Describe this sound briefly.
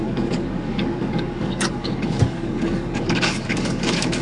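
Steady hum of a car idling, heard from inside the cabin.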